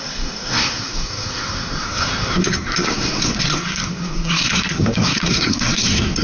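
Light clicks, knocks and small metallic rattles of gear being handled in a boat, sparse at first and busier after about two and a half seconds, over a low steady hum.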